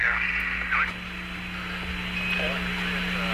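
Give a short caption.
Apollo 14 air-to-ground radio loop.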